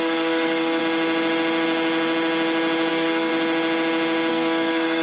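A steady, unchanging buzzing tone at one pitch with overtones, which stops abruptly near the end.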